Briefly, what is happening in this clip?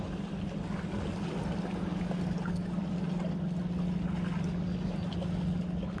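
Motorboat engine running steadily, a low even hum that grows slightly louder.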